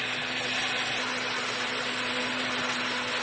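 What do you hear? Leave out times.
Simplus electric blender running steadily at one speed, its motor humming evenly as it blends mango into juice.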